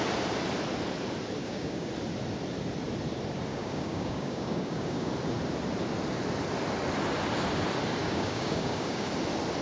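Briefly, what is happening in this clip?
Ocean surf breaking on a sandy beach.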